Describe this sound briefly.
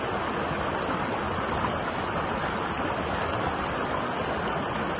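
Small rocky stream running steadily over boulders in shallow white-water cascades, an even, unbroken rush of water.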